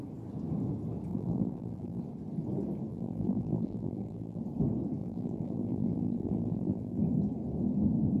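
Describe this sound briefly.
Distant thunder.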